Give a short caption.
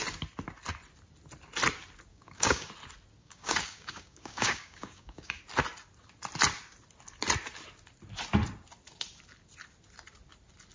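Glossy slime worked by hand, making sharp wet clicks and pops as it is pressed and squeezed between the fingers. Later on it gives denser crackling squelches as it is kneaded and mixed.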